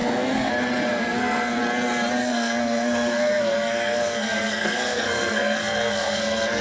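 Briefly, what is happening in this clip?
Outboard engines of 30 hp tunnel racing boats running flat out, a steady engine drone in which more than one engine pitch can be picked out, each wavering slightly as the boats race.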